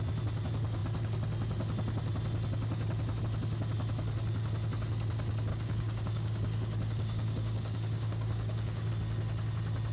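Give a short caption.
Helicopter rotor and engine running steadily, heard from inside the cockpit: a loud constant low drone under a rapid, unbroken thudding beat from the blades.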